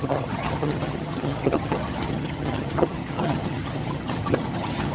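Choppy water slapping and splashing in short irregular bursts, over a steady low rumble.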